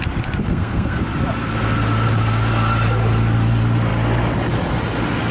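A motor vehicle engine passing close by, its steady low hum swelling about two seconds in and easing off near the end.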